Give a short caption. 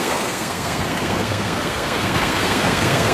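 Skis sliding fast over snow: a steady rushing hiss of snow and wind.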